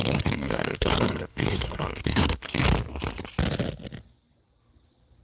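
Heavy handling noise on the recording device's microphone: a dense run of crunching, scraping rubs that cuts off about four seconds in.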